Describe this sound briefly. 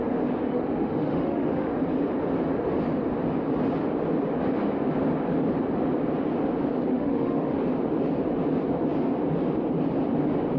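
Moscow Metro train running through the tunnel, heard inside the carriage as a steady loud rumble of wheels on rails.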